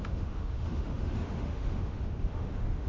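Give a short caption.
Strong wind buffeting the microphone over waves washing against jetty rocks, a steady rushing noise.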